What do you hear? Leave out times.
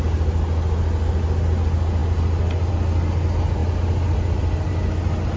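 Tata Signa 5530 truck's diesel engine running steadily under way, a strong, even low drone.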